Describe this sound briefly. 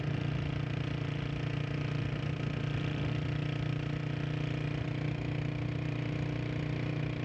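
Motorcycle engine running while riding.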